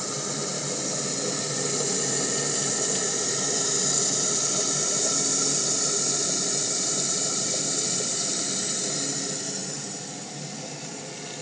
berlin - koepenick water
water, running, refilling